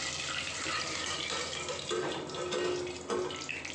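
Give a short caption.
Curry leaves and tempering spices sizzling and spluttering in hot oil in a covered kadai, a steady dense sizzle.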